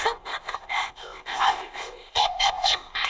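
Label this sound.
woman's voice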